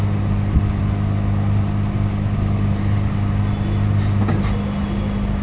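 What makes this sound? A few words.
hot air gun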